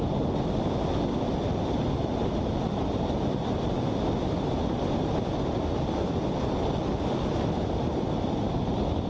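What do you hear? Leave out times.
Wind rushing over a bonnet-mounted camera's microphone on a car at speed.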